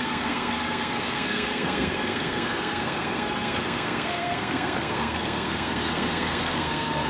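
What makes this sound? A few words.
bus engine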